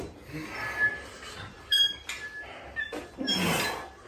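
Metal weight plates on an EZ curl bar clinking and rattling as the bar is lifted, with one sharp ringing clank about two seconds in and lighter metallic taps around it. A short vocal sound near the end.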